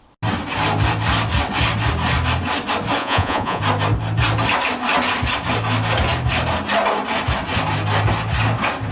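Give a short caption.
Hand file scraping in rapid, even strokes along the freshly cut edge of a Nissan 350Z's front fender arch, taking off the sharp burr.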